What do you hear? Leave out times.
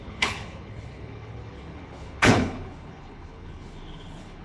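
Bathroom door being opened.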